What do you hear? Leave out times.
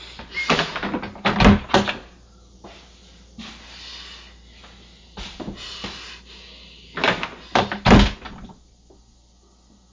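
Irregular series of loud bangs and knocks.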